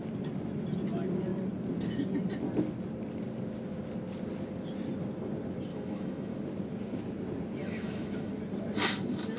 Kernstadt, Paderborn, Germany - In the train
Sounds of a train in Paderborn with an announcement of the next stop.
28 February 2013, ~17:00